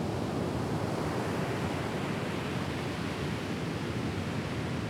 Soundscapes > Nature
Ambiance Ocean Ribeira Grande Loop Stereo 01
Ocean - Close/Medium Recording - Loop Recorded at Ribeira Grande, São Miguel. Gear: Sony PCM D100.
ambience, azores, coastal, environmental, fieldrecording, foam, loop, natural, nature, ocean, portugal, relaxation, saomiguel, sea, seaside, shore, soundscape, stereo, surf, water, waves